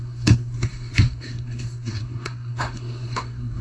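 Carbon-fibre top plate of an FPV drone frame being fitted onto the frame by hand: a string of light clicks and taps, with two sharper knocks about half a second and a second in.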